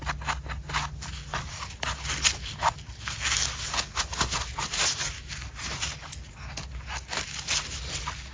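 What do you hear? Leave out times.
Knife blade scraping and trimming soil off the base of a freshly picked bolete mushroom's stem: quick, dense scratching and crunching clicks over a steady low hum.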